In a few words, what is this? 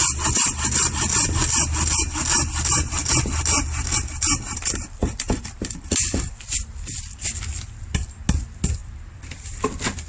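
pruning saw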